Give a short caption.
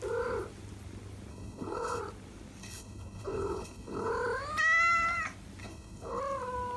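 Ragdoll kitten mewing.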